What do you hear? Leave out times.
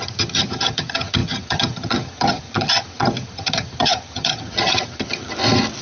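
Irregular light clicks and taps from hand work on a model car's small parts.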